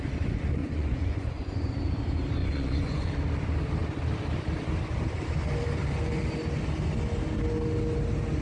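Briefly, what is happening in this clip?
Caterpillar crawler excavator's diesel engine running steadily, with no breaker strikes.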